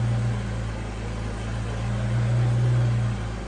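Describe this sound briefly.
Zenvo TSR-S's twin-supercharged V8 idling steadily, with a few light throttle blips that briefly raise its pitch.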